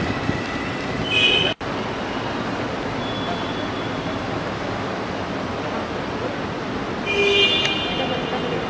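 Steady road traffic noise. A brief high-pitched tone sounds about one and a half seconds in and again about seven and a half seconds in, and the sound cuts out for an instant just after the first tone.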